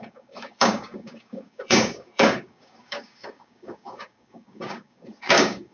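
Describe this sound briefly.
Plastic back panel of a Samsung LN40A330 LCD TV being worked loose and lifted off the chassis: a string of sharp plastic clacks and knocks, four of them loud, with lighter rattling and rubbing between.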